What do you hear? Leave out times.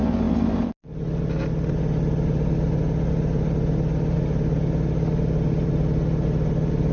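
A steady low machine hum.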